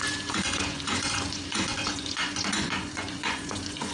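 Wooden spatula stirring and scraping a thick ground masala paste around a stainless steel kadai, with irregular scrapes and knocks against the pan while the paste sizzles in melted butter as it is sautéed.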